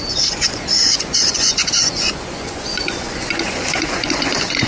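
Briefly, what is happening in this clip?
Male western capercaillie singing at the lek: a string of dry clicks.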